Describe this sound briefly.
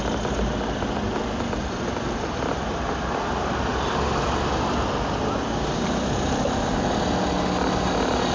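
Traffic and a vehicle's engine running, heard from inside a car moving through slow town traffic.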